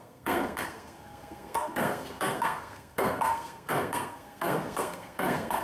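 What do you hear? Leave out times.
Table tennis rally.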